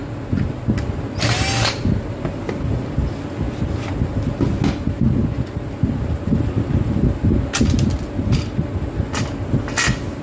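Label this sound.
cordless drill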